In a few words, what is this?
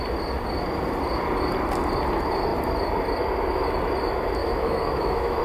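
airliner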